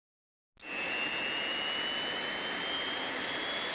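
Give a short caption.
Jet engine starting and spooling up.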